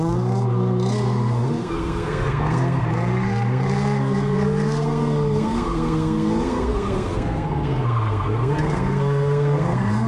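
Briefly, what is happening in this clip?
Mazda Miata's four-cylinder engine revving up and falling back again and again through a drift, heard from inside the cabin, with the tyres sliding on wet tarmac.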